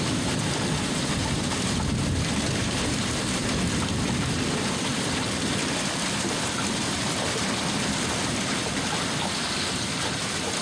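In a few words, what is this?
thunderstorm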